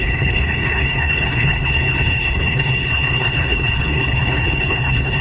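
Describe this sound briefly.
Cabin noise of a McDonnell Douglas MD-88 taxiing, heard from a seat near its rear-mounted Pratt & Whitney JT8D turbofans running at low taxi power.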